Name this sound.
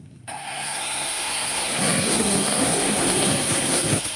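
circular saw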